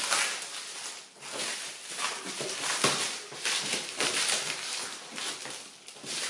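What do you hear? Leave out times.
Plastic stretch wrap crinkling and crackling as it is pulled and torn off cardboard boxes.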